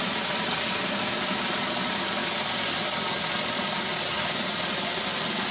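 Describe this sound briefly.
Pressure washer's engine running steadily, with the even hiss of water jetting from a 14-inch B.E. Whirlaway surface cleaner as it is worked over concrete.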